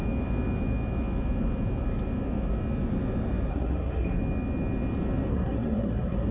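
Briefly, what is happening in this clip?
Airbus A320's jet engines heard from inside the passenger cabin: a loud, steady rumble and rush.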